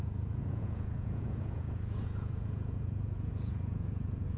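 Motorcycle engine running steadily under way, a strong low drone, with wind rushing over the helmet-mounted microphone.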